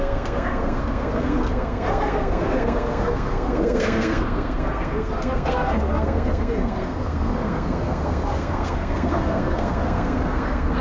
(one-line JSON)
{"title": "IMSS, Blvd A. López Mateos, Obregon, León, Gto., Mexico - Fila para aplicación de la segunda dosis de vacuna contra COVID-19 para adultos mayores de 60 años en el Seguro Social IMSS T1.", "date": "2021-05-31 12:13:00", "description": "The line to get the second dose vaccine to COVID-19 for people over 60 years old at Social Security IMSS T1.\nI made this recording on May 31st, 2021, at 12:13 p.m.\nI used a Tascam DR-05X with its built-in microphones and a Tascam WS-11 windshield.\nOriginal Recording:\nType: Stereo\nEsta grabación la hice el 31 de mayo de 2021 a las 12:13 horas.", "latitude": "21.14", "longitude": "-101.69", "altitude": "1816", "timezone": "America/Mexico_City"}